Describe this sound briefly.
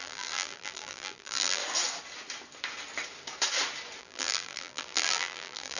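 Corrugated plastic tubing being pushed by hand onto the edge of an arch plate: irregular crackling and scraping of the ridged tube.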